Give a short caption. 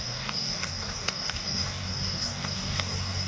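Raccoons crunching dry food from a plastic scoop: irregular sharp crunches and clicks, over a steady chorus of crickets.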